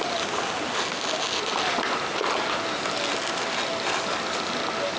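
X-Acto knife blade drawn through paper plans and the foam beneath: a faint scratchy crackle, with a few small sharp clicks about two seconds in.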